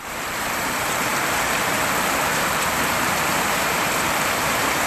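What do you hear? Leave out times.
Steady rain falling on wet concrete.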